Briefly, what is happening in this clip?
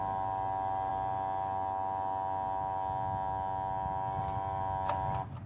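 Level-crossing warning buzzer sounding a steady, harsh buzzing tone while the barrier arm lowers, warning of an approaching train.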